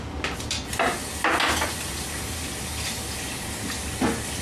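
Kitchenware knocking and clinking at a sink counter: a string of sharp clatters, loudest about a second in, and one more knock near the end.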